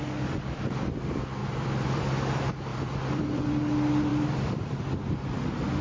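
Passenger boat's engine droning steadily with a low, even hum, with wind buffeting the microphone on the open deck.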